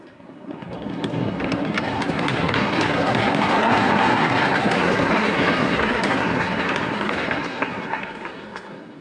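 Audience applauding, swelling over the first couple of seconds and dying away near the end, with one drawn-out rising call from the crowd in the middle.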